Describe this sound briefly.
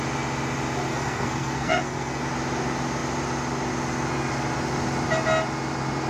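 Diesel engine of a track-laying machine running steadily.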